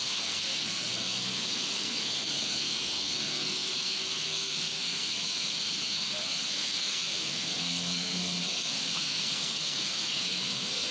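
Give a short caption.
A large flock of birds gathered in a tree for their evening roost, calling all at once in a dense, continuous, high-pitched chorus.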